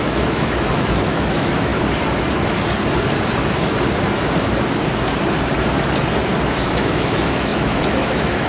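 Distant ocean surf: a steady, even wash of noise with no breaks.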